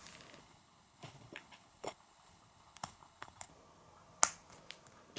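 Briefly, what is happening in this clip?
Plastic K'nex pieces clicking as they are handled and fitted together.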